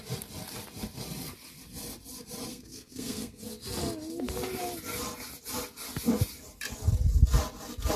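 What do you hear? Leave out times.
Hands kneading stiff bread dough in a metal bowl.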